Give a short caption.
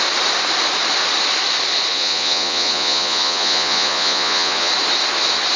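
Small sea waves breaking and washing up a sandy beach.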